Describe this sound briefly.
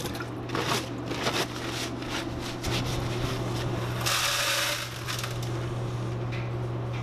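Clinks and knocks of dishes and coffee equipment being handled behind a café counter, scattered irregularly over a steady low hum from an appliance.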